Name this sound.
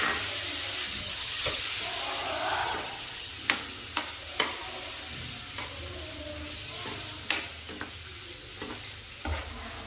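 frying pan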